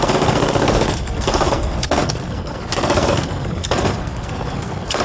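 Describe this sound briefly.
Rapid machine-gun fire in long bursts broken by short pauses.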